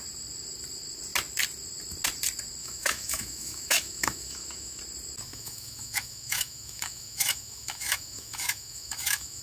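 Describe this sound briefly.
Insects chirring steadily in two high, unbroken bands.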